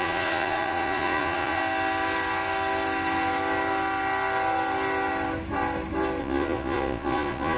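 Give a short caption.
BNSF diesel freight locomotive's multi-chime air horn sounding a chord in long blasts, with three brief breaks early on.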